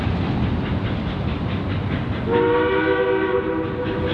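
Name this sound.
steam locomotive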